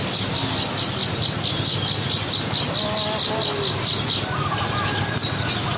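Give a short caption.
Outdoor rural ambience.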